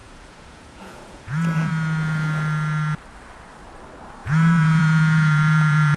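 Mobile phone ringing with an incoming call: two long, steady, buzzing rings of about a second and a half each, with a pause between, the second louder.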